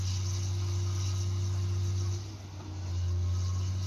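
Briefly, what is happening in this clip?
Kobelco hydraulic excavator's diesel engine running under load while digging, its drone swelling and easing as the hydraulics work.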